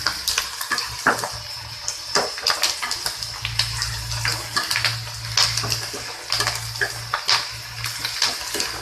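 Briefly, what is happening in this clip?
Sliced onions frying in hot mustard oil in a kadhai, a steady high sizzle with frequent sharp crackles of spitting oil, while a spatula stirs and scrapes them in the pan. The onions are being fried until golden.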